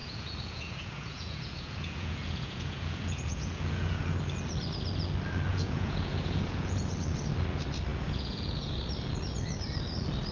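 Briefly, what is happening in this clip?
Outdoor ambience: small birds chirping.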